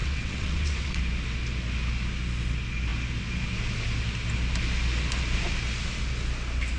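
Hurricane wind blowing hard against the house, heard through a closed window as a steady low rumble, with a faint steady high tone and a few light ticks of rain hitting the glass.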